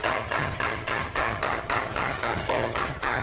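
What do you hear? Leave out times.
Chef's knife chopping a rolled log of fresh pasta dough into noodles, each stroke knocking through onto a floured steel counter.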